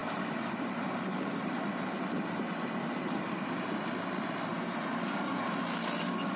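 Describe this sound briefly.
Mahindra Arjun Ultra-1 555 DI tractor's four-cylinder diesel engine running steadily while the tractor is bogged down in deep mud.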